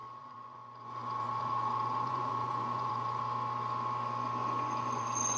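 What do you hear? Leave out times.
Burke No. 22 drill press running, its rebuilt electric motor and belt drive giving a steady hum.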